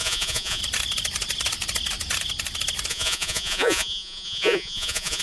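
Rapid, insect-like clicking over a steady high tone, broken by two short sounds that fall in pitch about three and a half and four and a half seconds in, the first the louder.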